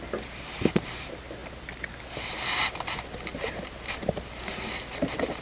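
Handling noises as a bass is unhooked with forceps in a small fishing boat: rustling and light clicks, with two sharp knocks about a second in and more knocks near the end.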